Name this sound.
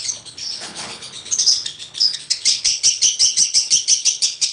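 lovebird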